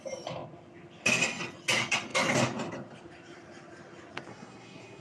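Kitchenware being handled: a cluster of short, loud clattering bursts between about one and three seconds in, and a single click later, over a faint steady hum.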